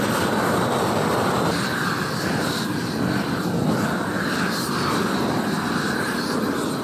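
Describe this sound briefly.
Propane blowtorch with a long lance, fed from a gas bottle, lit and burning.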